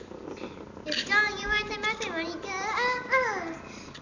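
A child's voice singing or vocalizing without clear words, the pitch gliding up and down, starting about a second in and stopping shortly before the end.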